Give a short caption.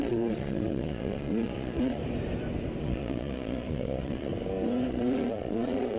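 Two-stroke dirt bike engine on the move, its pitch rising and falling over and over as the throttle opens and closes and the gears change. Low rumble from the ride runs underneath.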